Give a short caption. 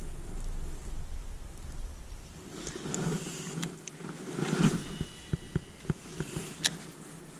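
Wind buffeting the microphone.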